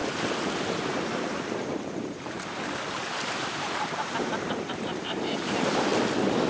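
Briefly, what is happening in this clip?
Small waves washing onto a shallow sandy shoreline.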